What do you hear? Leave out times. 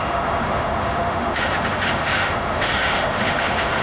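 Radio-controlled golf cart driving across grass: a steady running noise.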